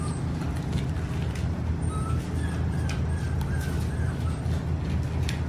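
Saluki puppies' claws clicking and scrabbling on a vinyl floor as they chase and wrestle, over a steady low hum. Faint short chirps sound a few times.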